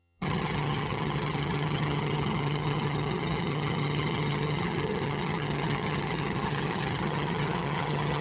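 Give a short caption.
Open-top off-road jeep's engine idling steadily.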